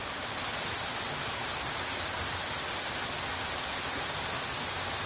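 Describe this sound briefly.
Waterfall pouring down a rock face, a steady hiss of falling water, with a few brief low rumbles of wind on the microphone.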